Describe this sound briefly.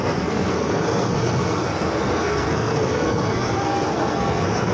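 Horn of a WAG-5 electric locomotive sounding two long blasts on one steady note.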